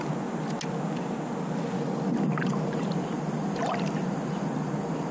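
Water lapping and sloshing gently against a small boat or float, with one sharp click a little under a second in and a few softer watery sounds in the middle.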